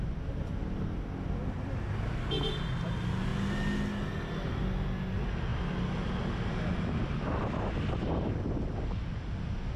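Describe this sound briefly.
Road traffic noise of cars and motorcycles, with a steady low rumble of wind on the microphone as the camera moves along the road.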